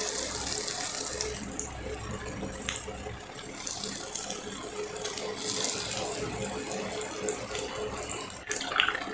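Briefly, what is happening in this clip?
Small balls of rice-and-urad-dal batter deep-frying in hot oil in a cast-iron kadai: the oil sizzles and bubbles steadily around the freshly added dough, with a few light clicks.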